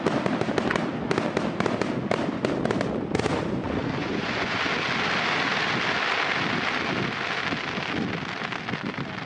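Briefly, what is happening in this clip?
Aerial fireworks display.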